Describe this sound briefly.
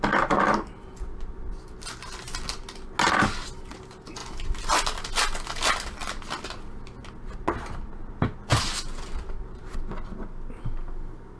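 Plastic shrink wrap being cut and torn off a sealed cardboard box of trading cards, and the box opened: a string of rips, crinkles and light taps.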